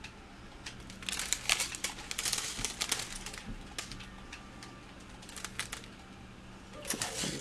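Small plastic bags of diamond painting drills crinkling as they are handled, in a burst about one and a half to three and a half seconds in and again near the end, over a faint steady hum.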